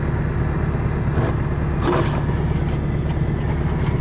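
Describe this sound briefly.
Steady hum of a car engine idling, heard from inside the cabin, together with the whir of a small portable plug-in car heater fan blowing. A few light clicks and knocks come as the unit is handled on its dashboard mount.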